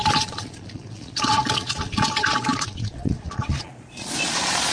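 Curd squeezed from a bag splashing into a large pot of cooking liquid in two bursts. From about four seconds in, a steady rush of starchy water draining as parboiled rice is poured onto a cloth to strain.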